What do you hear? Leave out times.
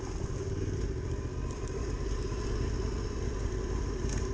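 Adventure motorcycle engine running while the bike rides down a gravel lane.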